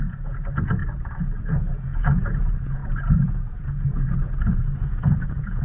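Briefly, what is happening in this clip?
Onboard sound of a small fishing boat on open water: a steady low rumble of wind and water against the hull, with irregular knocks and slaps throughout.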